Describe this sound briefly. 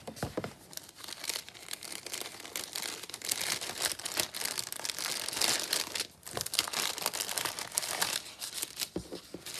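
Clear plastic sleeves of a display folder crinkling and rustling as pages are turned and a paper sheet is handled inside a sleeve.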